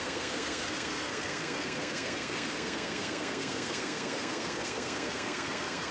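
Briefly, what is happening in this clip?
Freight cars of a mixed train, covered hoppers and tank cars, rolling steadily past at close range: the loud, even noise of steel wheels on rail.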